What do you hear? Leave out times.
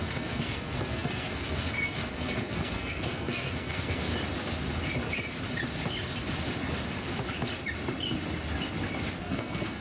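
Container wagons of a freight train rolling past, wheels clacking steadily over the rail joints.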